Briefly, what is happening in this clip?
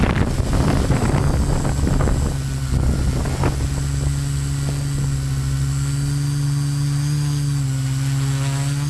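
Multirotor drone's LD Power MT4010 475KV electric motors and 13-inch carbon propellers humming steadily from the onboard camera. The pitch eases up and down slightly as the drone holds its hover.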